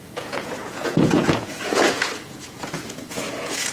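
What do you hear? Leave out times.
Cardboard and foam packing of a graphics card box being handled and lifted out: irregular rustling and small clicks.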